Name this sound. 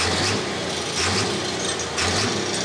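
diesel truck engine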